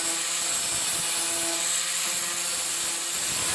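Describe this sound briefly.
Angle grinder running steadily with its disc grinding the metal of a 1969 Dodge Charger's front end panel at a grille opening.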